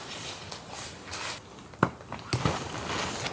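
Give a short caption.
Camping gear being handled during packing up: scattered light clicks and knocks with rustling of nylon and footsteps on the ground.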